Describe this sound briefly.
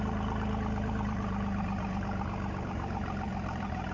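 Volvo Penta 4.3 L V6 marine engine idling steadily on a bench test stand, its water-cooled exhaust spitting water and steam.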